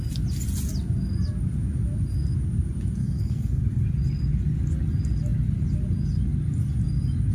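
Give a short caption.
Steady low outdoor rumble.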